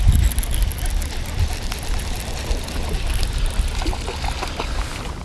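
Wind rumbling on the microphone while a baitcasting reel is cranked to bring in a hooked bass, with a few faint ticks from the reel.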